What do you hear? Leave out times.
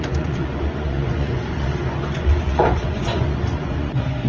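Scattered short clicks and taps of a small plastic butter cup being handled as butter is squeezed and spread onto hotcakes in their box, over a steady low hum.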